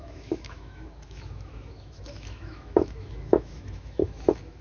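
Bonsai wire being wound by hand around a taped graft on a small tree trunk. Short soft clicks and taps come irregularly from about three seconds in, the first two the loudest.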